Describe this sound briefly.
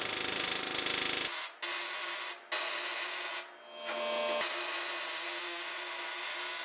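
Handheld pneumatic tool whining at high speed against the steel of a truck cab floor. It is let off and back on several times, with brief dips.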